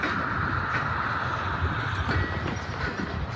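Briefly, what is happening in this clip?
Freight train boxcars rolling past, the wheels clicking over the rail joints over a steady rumble.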